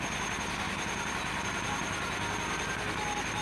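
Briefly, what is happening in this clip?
A small engine running steadily with a fast, even beat, and a thin steady high tone above it.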